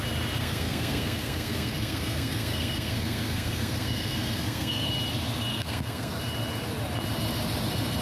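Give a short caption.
Heavy truck engine running under a road-transport load, with a warning beeper sounding in a steady run of evenly spaced high beeps.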